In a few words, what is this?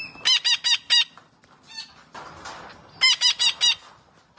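parakeet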